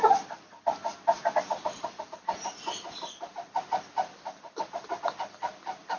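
An animal making soft, rapid clucking calls, about four or five a second, that start about half a second in and keep going, after a couple of louder notes.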